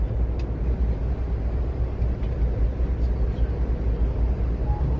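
Amtrak passenger train running along the track: a steady low rumble with a few faint clicks.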